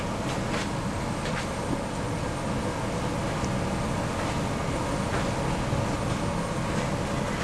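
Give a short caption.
Candy-factory machinery running with a steady drone, with scattered sharp metallic clicks and knocks.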